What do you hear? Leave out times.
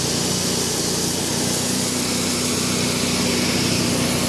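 Green Monster Wide portable bandsaw mill running steadily: its engine's hum under a bright hiss.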